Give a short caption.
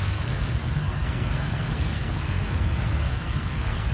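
Insects droning steadily in a high band that swells and fades gently, over a low steady rumble.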